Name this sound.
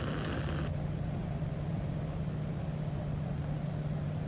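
Bunsen burner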